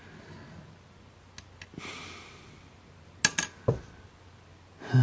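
A steel scriber scratching faintly along a brass sheet, then two sharp clicks and a duller knock as it is set down on the brass. Near the end, a short low sigh falling in pitch.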